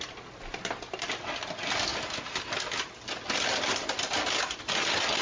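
Parchment paper crinkling and rustling in several bursts as dough wrapped in it is lifted and lowered into a Dutch oven, loudest near the end.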